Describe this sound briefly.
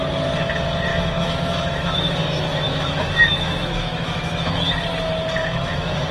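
Deutz 7250 tractor running steadily while pulling a Kuhn plough.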